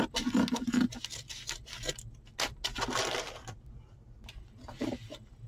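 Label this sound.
scissors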